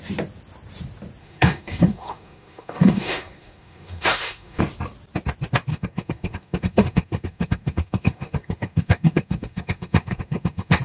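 Hand work at a diesel fuel filter housing and its hose fittings: scattered clicks and knocks. About halfway in this turns into a fast, even clicking, roughly nine a second, that stops shortly before the end.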